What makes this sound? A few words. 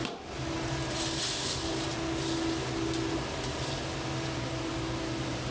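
motor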